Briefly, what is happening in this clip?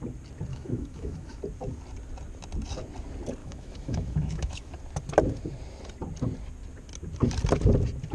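Handling noise in a small boat as pliers work at the hook in a bowfin's mouth: scattered clicks and knocks over a low rumble.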